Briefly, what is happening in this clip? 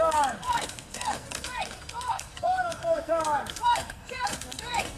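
Children sparring with toy lightsabers.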